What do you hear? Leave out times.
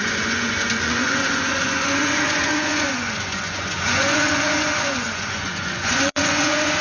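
Optimum G2.6 high-speed blender running its preset fruit program on a smoothie. The motor's pitch drops and climbs back several times as the program changes speed.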